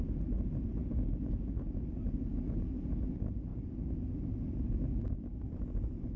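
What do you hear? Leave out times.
Steady wind buffeting a GoPro Hero Session action camera's microphone on a moving road bike, mixed with the rumble of tyres on asphalt.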